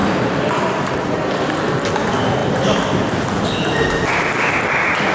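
Table tennis balls clicking off tables and bats, with several tables in play at once in a large hall.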